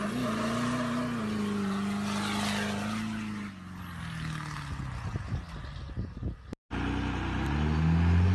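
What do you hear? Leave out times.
Engines of lifted old trucks revving, rising and falling in pitch, across several short clips joined by abrupt cuts. The last, a diesel truck blowing black smoke, revs hardest and is the loudest.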